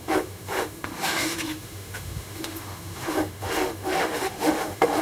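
A spatula scraping and stirring a thick masala in a pan, in repeated strokes about twice a second, over the sizzle of the masala frying in oil. There is a sharp tap near the end.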